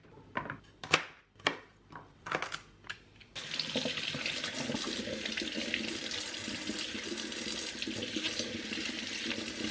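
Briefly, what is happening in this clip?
Plastic produce packaging rustling and crinkling as it is opened.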